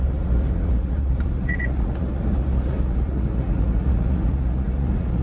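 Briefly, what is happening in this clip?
Engine hum and road noise of a moving car, heard from inside the cabin.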